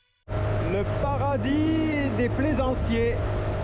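A small boat's outboard motor running steadily, starting abruptly about half a second in, with a person's voice over it.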